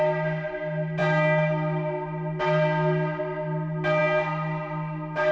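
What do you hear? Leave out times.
Bell 2 of the parish church of Sts. Anthony Abbot and Christina in St. Christina in Gröden, a large bronze swinging bell, ringing alone.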